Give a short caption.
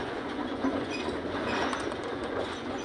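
Inside a Mercedes-Benz Citaro O530 facelift city bus on the move: drivetrain and road noise with a constant clatter of rattling panels and fittings, the sign of a worn, neglected bus that shakes all over.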